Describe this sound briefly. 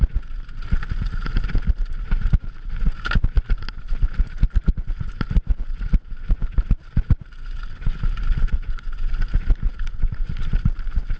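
Mountain bike rattling and jolting over a loose, rocky track at speed: a constant clatter of tyres striking stones and the bike chattering, with dense, irregular knocks throughout.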